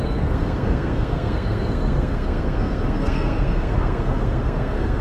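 Steady city street ambience: a constant low rumble of traffic with the murmur of a crowd of people.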